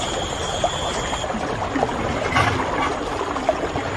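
Steady rushing of flooded river water. A thin, steady high whine runs over it and cuts off about one and a half seconds in.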